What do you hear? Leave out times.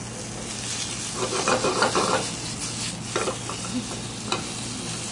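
Beef cubes sizzling in oil in a frying pan as they sear to brown for a stew. A metal spoon stirs and scrapes the pan in several short bursts, with a few sharp clicks against the pan.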